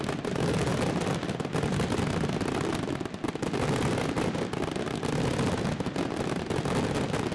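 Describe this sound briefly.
Aerial fireworks display: rapid volleys of shell bursts and crackle.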